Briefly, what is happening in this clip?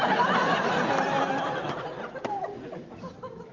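Audience laughing.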